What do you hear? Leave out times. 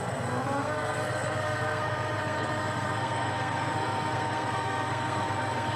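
Metal lathe switched on.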